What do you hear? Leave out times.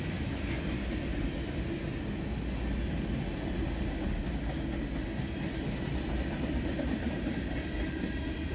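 Freight cars of a long mixed freight train rolling past at close range: a steady, loud rumble with faint repeated clicking from the wheels.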